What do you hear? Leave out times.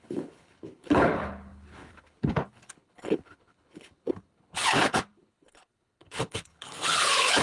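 Workshop tool work.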